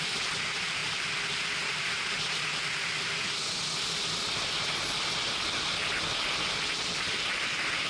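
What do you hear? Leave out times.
Wind rushing over the microphone of a Kawasaki Ninja 300 riding at speed, a steady hiss, with the bike's parallel-twin engine droning faintly underneath.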